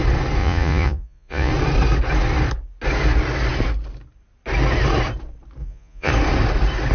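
Radio-controlled model tank's drive motors, gearboxes and tracks running in five short bursts of about a second each, stopping briefly between them as it is driven in spurts.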